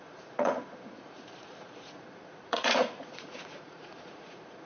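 Hard objects knocking and clattering twice, about two seconds apart: a short sharp knock a little over half a second in, and a longer, rattling double knock near the middle.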